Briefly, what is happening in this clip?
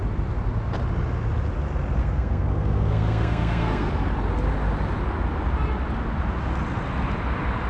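City road traffic.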